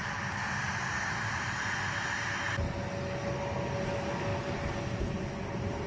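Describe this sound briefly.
Twin TF34 turbofan engines of A-10 Thunderbolt II jets running, a steady high whine over a rumble.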